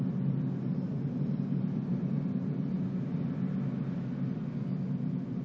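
Laptop cooling fan running steadily during boot: an even, low whirring hum with no change in pitch.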